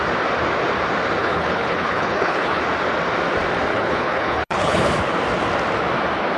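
Steady rushing background noise, even and unbroken, with a split-second dropout to silence about four and a half seconds in where the recording is cut.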